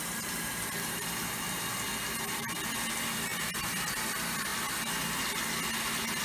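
Bathroom sink faucet running steadily, a stream of water falling into the basin and down the drain.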